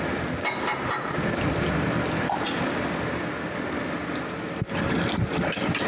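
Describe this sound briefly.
Carrot latkes sizzling in hot oil in a skillet: a steady crackle with scattered pops and clicks.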